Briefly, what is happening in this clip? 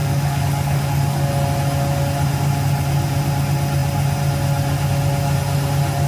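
Front-loading washing machine spinning an unbalanced load: the motor and drum run at a steady speed, giving a steady low hum with a whine above it.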